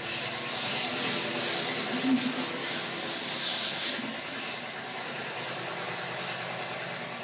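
A machine running steadily with a strong hiss over a low motor hum, the hiss swelling briefly midway.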